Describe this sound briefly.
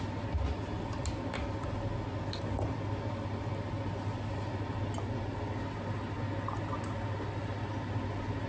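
A few light clicks and knocks from handling things around a glass mug of coffee on a kitchen counter.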